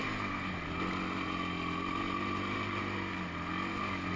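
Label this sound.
ATV engine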